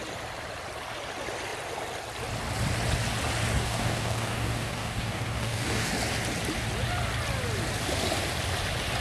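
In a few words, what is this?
waves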